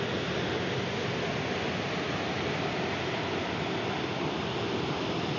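Boeing RC-135W Rivet Joint's CFM F108 turbofan jet engines running as the four-engine jet taxis. A steady rushing noise with a thin high whine and a low hum.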